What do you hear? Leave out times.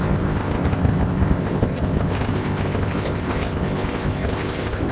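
Steady wind rushing and buffeting over the microphone of a camera carried on a moving motorbike, with road and vehicle noise under it.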